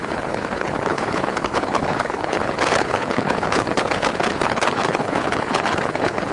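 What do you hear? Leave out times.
Wind rushing over the microphone of a camera on a moving motorcycle at road speed, a steady hiss with rapid crackly buffeting.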